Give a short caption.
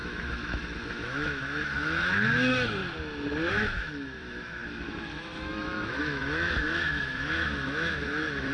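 Snowmobile engine under way across snow, revving up and down as the throttle is worked.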